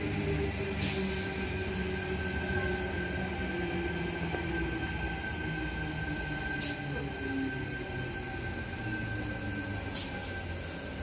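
Tangara electric train moving slowly alongside the platform: a steady rumble with motor tones that slowly drop in pitch, and a thin steady whine from about a second in. A few sharp clicks fall through it.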